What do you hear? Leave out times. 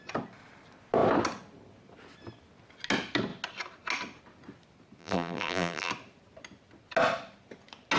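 Hand tools clicking and clinking against the belt tensioner pulley bolt of a 3800 V6 as the reverse-threaded bolt is loosened and the pulley worked off: irregular sharp metal clicks and knocks, some in quick clusters.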